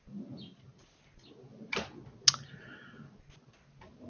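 A few faint clicks from a computer being operated at a desk, the sharpest about two and a half seconds in and followed by a brief faint tone, over quiet room tone.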